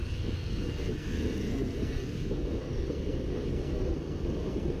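Motorcycle ridden at road speed, its engine and the passing air heard as a steady low rumble.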